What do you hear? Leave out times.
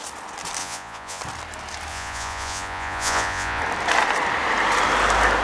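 Footsteps crunching on a gravel path, with scattered light clicks, while road traffic builds in the background.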